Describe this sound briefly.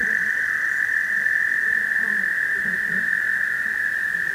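Continuous chorus of frogs trilling, one steady high-pitched drone. Scattered light clicks and rustles sound over it.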